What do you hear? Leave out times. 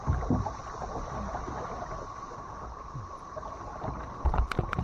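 Small boat being paddled through shallow, rocky river water.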